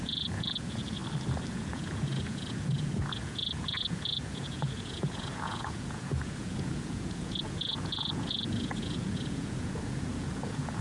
Under Cleveden Road Bridge, Wyndford, Glasgow, UK - The Forth & Clyde Canal 003: Corixidae (water boatmen)
Recorded with an Aquarian Audio H2a hydrophone and a Sound Devices MixPre-3